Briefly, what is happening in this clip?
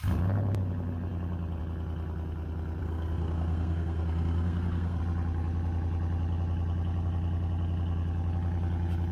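Cold start of a 2017 Roush F-150's 5.0-litre V8, heard at its side-exit dual exhaust tips.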